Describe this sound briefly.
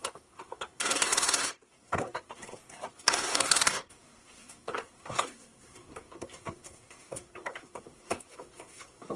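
A Dremel rotary tool with a carbide bit spins up to a high steady whine and grinds against the pressed-steel body of a vintage Tonka toy truck.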